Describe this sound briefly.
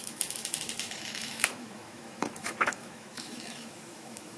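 Clear plastic protective wrap being peeled off a new phone and crinkled in the fingers.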